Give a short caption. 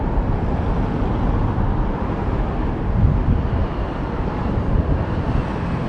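Road traffic on a city street: a steady hum and rumble of passing cars and vans.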